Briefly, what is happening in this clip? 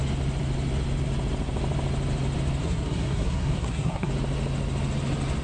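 Cabin noise of a Robinson R44 helicopter in cruise flight, heard from inside the cabin: a loud, steady drone of engine and rotors with a strong low hum, unchanging throughout.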